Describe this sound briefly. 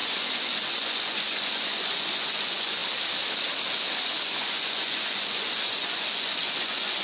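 Waterfall pouring over rock into a pool.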